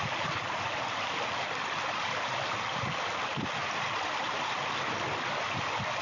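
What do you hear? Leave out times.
Shallow river water running over stones: a steady babble.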